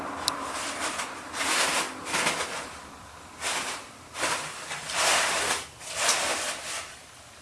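Loose toilet paper rustling in about six short bursts as a kitten pounces and rolls in the pile.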